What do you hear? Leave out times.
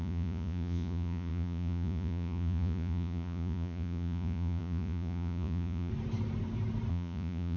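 A steady low hum, with a few faint ticks.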